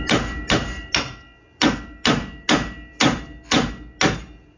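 Hammer blows on a steel pickle fork driven between a lower ball joint and the steering knuckle, about nine ringing metal strikes: three, a short pause, then six at an even pace. They are forcing the tightly seated ball joint stud out of the knuckle.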